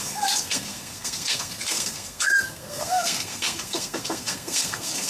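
Springer spaniel puppies squeaking and yelping as they play-fight in their bed: a few short, high, wavering squeals, the loudest about two and a half seconds in, over small scuffling clicks.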